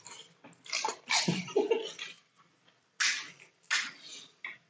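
Pani puri being eaten: several sharp bursts of crunching and slurping as the crisp, water-filled puri shells are bitten, with short gaps between them.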